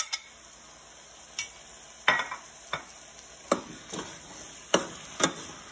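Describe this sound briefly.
A metal spoon clinks and scrapes against a glass dish and a stainless steel pot as raw chicken pieces are scooped into frying onions, over a steady sizzle. The clinks come irregularly, about a dozen of them.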